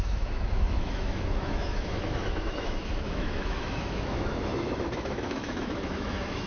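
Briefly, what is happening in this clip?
Double-stack intermodal freight train's well cars rolling past at speed: a steady rumble and rush of steel wheels on the rails, with clickety-clack over the rail joints.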